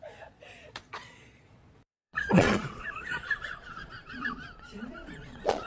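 People laughing, one in a long high-pitched wavering shriek, starting with a sudden loud burst about two and a half seconds in; there is another sharp burst near the end.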